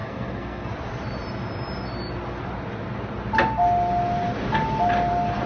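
Steady rumble inside a subway train car. About halfway through, the train's two-note chime (a higher note dropping to a lower one) sounds twice in a row.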